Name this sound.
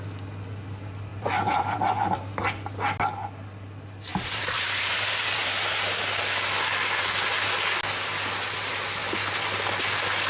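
frying food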